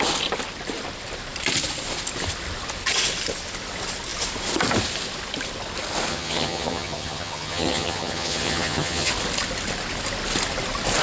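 Water sloshing and splashing, with several louder splashes spread through it.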